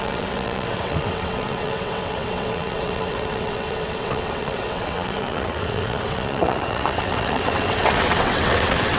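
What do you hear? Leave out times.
Alfa Romeo Spider's engine idling steadily.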